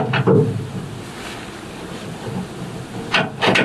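Quick knocks and clatter from an aluminium canoe being handled: a short run of sharp clicks at the start, and another about three seconds in.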